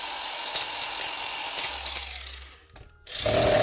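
Makita two-function rotary hammer (chisel and concrete hammer-drill) running with its hammer action going, in two runs: one of nearly three seconds, then after a brief stop a louder run starting just after three seconds.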